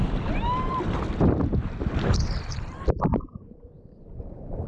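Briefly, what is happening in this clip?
Water rushing and splashing around a surfboard as it catches and rides a breaking river wave, with wind noise on the microphone. The rush cuts out briefly a couple of times.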